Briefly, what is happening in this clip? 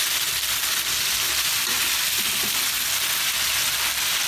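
Duck pieces frying in a wok with a steady sizzle. A metal spatula stirs them.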